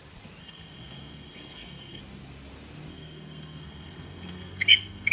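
White-eared bulbul calling: a few faint chirps in the first half, then two short, loud chirps about half a second apart near the end, over a low rumble that grows louder.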